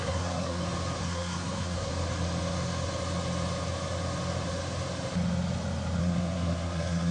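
Kubota rice combine harvester's diesel engine and threshing gear running steadily under load as it cuts through a boggy paddy. It gets a little louder about five seconds in.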